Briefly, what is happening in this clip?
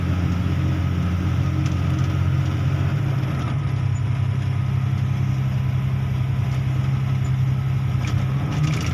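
Caterpillar 777E haul truck's V8 diesel engine running steadily under way, heard from inside the cab, with a deep, even drone.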